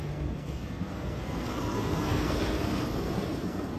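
Steady low rumbling outdoor noise with a hiss on top, swelling a little around the middle.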